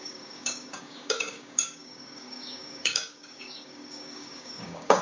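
A metal spoon clinking against a glass jug as soaked rye bread is scooped out of kvass: a handful of separate clinks, the loudest near the end.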